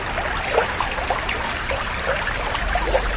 Utena, Lithuania, a river, binaural